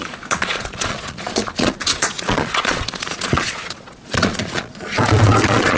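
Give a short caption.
Green cotton slime, its surface risen into fluffy strands, being pulled apart and pressed by hand: crackling, tearing bursts that come again and again.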